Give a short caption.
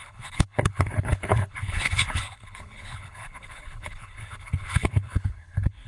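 Handling noise from a GoPro action camera on a pole, jostled about: a muffled low rumble with scattered sharp knocks and bumps. A boxer dog noses at the lens.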